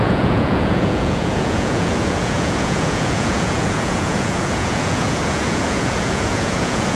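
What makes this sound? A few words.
river rapids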